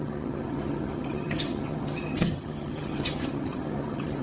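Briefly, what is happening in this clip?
Meal at a table: a metal spoon clinking now and then against ceramic bowls, with soft eating sounds over a steady low hum.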